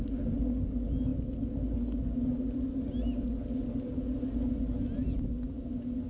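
Wind rushing over a small action camera's microphone and tyre rumble from a bicycle being ridden: a steady low rumble with a constant hum underneath.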